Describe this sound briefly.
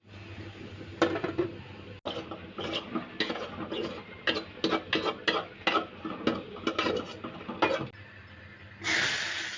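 A metal spatula taps and scrapes quickly against a cooking pan.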